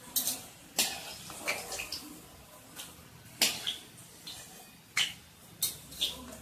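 Steel spatula and wire skimmer clinking and scraping against a steel kadai as deep-fried gatte are lifted out of the oil: about nine sharp, irregular clinks over a low sizzle of frying oil.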